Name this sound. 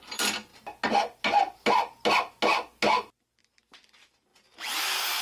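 power drill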